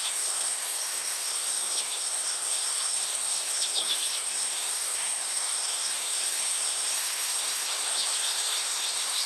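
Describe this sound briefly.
Forest ambience dominated by insects such as crickets: a continuous high-pitched trill with a regular pulsed chirping beneath it. A few short clusters of quick high chirps come and go throughout.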